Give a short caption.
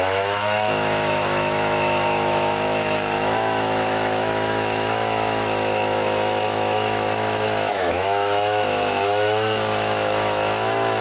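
Two-stroke gasoline chainsaw running at high throttle while ripping lengthwise through a mahogany plank. Its engine note drops and recovers several times as the cut loads it.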